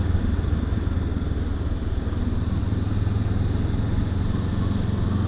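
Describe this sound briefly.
Honda CL500's 500cc parallel-twin engine running steadily as the motorcycle is ridden, over road and wind noise.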